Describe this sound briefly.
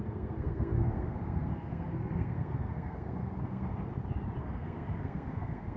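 Steady road-traffic rumble with wind noise on the microphone.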